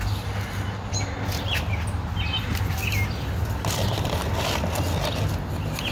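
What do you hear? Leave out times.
Small birds chirping on and off over a steady low hum.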